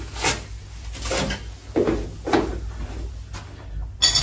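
Handling noises: a string of soft knocks and rustles as parts are moved about, then a light metallic clatter near the end as the hub clamps are picked up.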